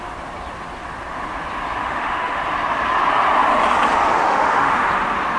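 Several Canadian Pacific diesel locomotives on a freight train running past, a steady engine drone that swells to its loudest about three and a half seconds in as the units pass closest, then eases slightly.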